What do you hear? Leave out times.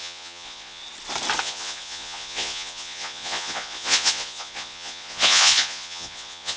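Footsteps crunching through dry leaves and bamboo litter: irregular crackles.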